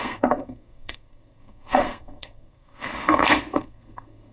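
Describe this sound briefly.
Tweezers and small pin-tumbler pins clicking and clinking as pins are taken out of an American Lock 1100 padlock's brass plug and set into a pin tray. A few short clinks and scrapes.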